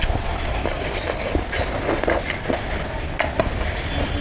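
A person eating close to the microphone: chewing, with a few sharp irregular clicks and smacks.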